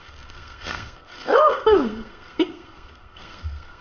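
Chiropractic neck adjustment: a couple of quick cracks from the neck joints amid rustling of clothing on the table. Halfway through comes a woman's wordless vocal exclamation that rises and falls in pitch.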